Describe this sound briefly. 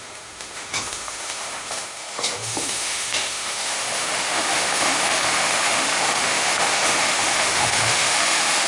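Pork chunks and sliced onions frying in a hot wok.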